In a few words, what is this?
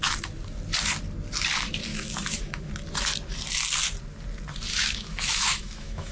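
footsteps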